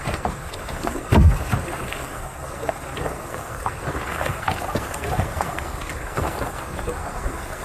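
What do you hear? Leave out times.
Kayak paddling on moving creek water: irregular paddle splashes and drips over a steady wash of water.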